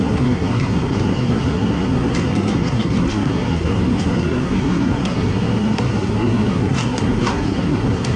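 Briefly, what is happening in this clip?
Steady droning hum of a running machine.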